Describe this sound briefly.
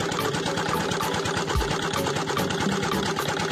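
Small electric motor driving the rollers of a miniature sugarcane crusher, running steadily with a fast, even ticking clatter as stalks are pressed.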